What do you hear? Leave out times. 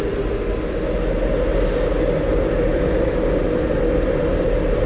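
Car driving at a steady cruising speed, heard from inside the cabin: an even, unbroken road noise of tyres on asphalt with the engine underneath.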